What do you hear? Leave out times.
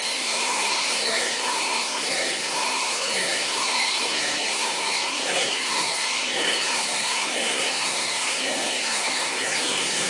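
Oxy-acetylene cutting torch burning through rusted steel plate with a loud, steady hiss.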